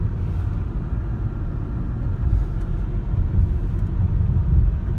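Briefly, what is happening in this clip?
Low, steady rumble of a small Volkswagen Golf driving along a street, heard from inside the cabin: engine and tyre noise.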